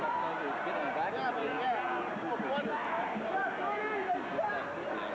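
Crowd of spectators in a gymnasium: a steady babble of many voices talking and calling out at once.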